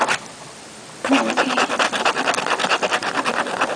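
A coin scraping the coating off a scratch-off lottery ticket in rapid back-and-forth strokes. The scraping stops for about a second soon after the start, then resumes.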